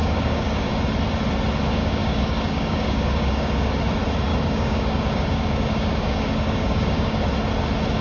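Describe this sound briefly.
Mercedes-Benz O530 Citaro C2 G hybrid articulated bus cruising at a steady motorway speed, heard from inside: a steady low engine drone with a constant hum and even road noise, with no change in speed or gear.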